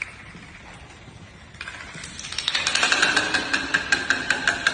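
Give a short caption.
Dominoes toppling in a long chain on a tiled floor, a rapid clatter of many small pieces.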